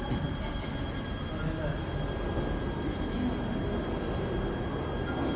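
Steady room noise of a busy dining hall: a constant rumble with indistinct voices in the background.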